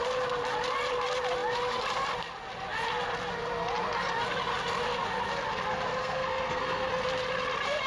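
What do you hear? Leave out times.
Electric ECO Expert class RC racing boats running on the water: a steady, high-pitched motor whine that breaks off and slides up and down in pitch now and then.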